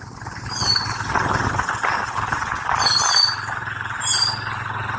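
Yamaha FZ25 motorcycle's single-cylinder engine running steadily while riding, with wind and road noise. A few short, high bird chirps sound over it about a second in, around three seconds and again a little later.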